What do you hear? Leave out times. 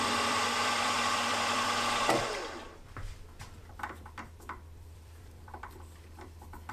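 Milling machine spindle motor running steadily as a small drill bores into the joint between the crank pin and the crank web.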